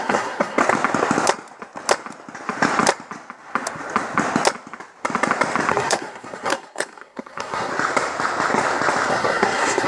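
Paintball markers firing: sharp single pops at irregular intervals through the middle, with a denser crackle of shots and impacts at the start and again near the end.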